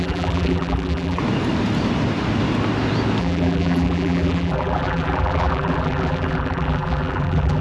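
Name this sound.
engine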